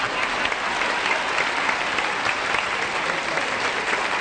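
Studio audience applauding steadily: a dense, even patter of clapping.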